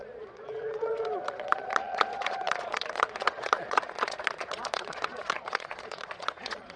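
Scattered hand-clapping from a small group, about six claps a second, starting a second or two in and thinning out near the end, with people talking over the start.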